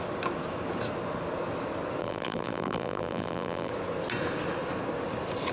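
A few light plastic clicks as the inner door handle assembly and its cable are handled and fitted, the sharpest about three and a half seconds in, over a steady background hum.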